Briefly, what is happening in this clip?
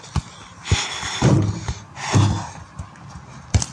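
Football being kicked and touched: irregular sharp thuds and taps, a few of them much louder than the rest.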